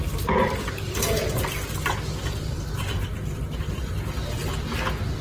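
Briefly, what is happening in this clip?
Hot liquid gelatin (pandan gulaman) pouring from a saucepan into a stainless-steel pan: a faint trickling splash.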